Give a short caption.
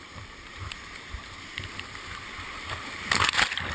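Flooded whitewater rushing against a kayak-mounted camera, with repeated loud splashing surges as waves break over the boat and microphone.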